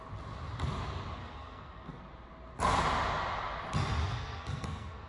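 Basketball bouncing on an indoor gym court: irregular thuds with a room echo, the loudest about two and a half seconds in.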